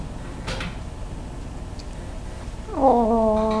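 Domestic cat giving a single meow about three seconds in, starting high and dropping quickly to a steady, held pitch for about a second.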